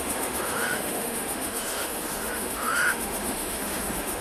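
Pied crows cawing, a few short faint calls, the loudest about three seconds in.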